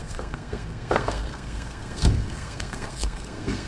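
Fish cleaning on a stainless steel table: a few separate knocks and clicks from a knife and gloved hands handling a lingcod carcass, over a low steady background hum.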